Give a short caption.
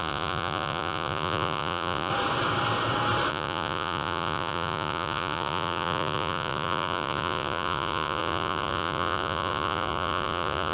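Turbine engine of an MD 500-series helicopter spooling up on start, with the rotor turning. A high whine and a lower tone both climb steadily in pitch as the sound grows louder.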